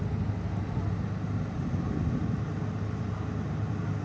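Diesel engine of a river passenger launch idling steadily while the boat lies alongside the jetty, a steady low hum.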